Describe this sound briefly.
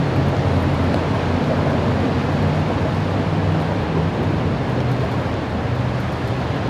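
Steady outdoor noise of rain and wind over floodwater.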